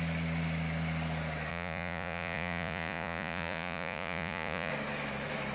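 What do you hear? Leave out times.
Loaded cab-over log truck's diesel engine pulling hard under load as it climbs a steep dirt road, a steady low note that wavers slightly.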